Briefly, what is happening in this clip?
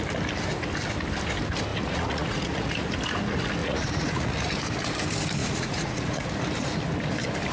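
Javelinas foraging, faint: scattered small clicks and crunches over a low steady background rumble.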